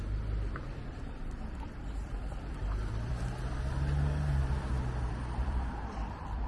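Street traffic: a car engine's low hum swells to a peak about halfway through and fades away, over a steady low rumble.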